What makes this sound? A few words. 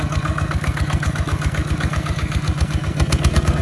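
tractor engine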